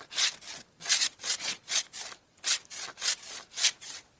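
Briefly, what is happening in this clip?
A flint notch tool scraping and shaving a wooden stick.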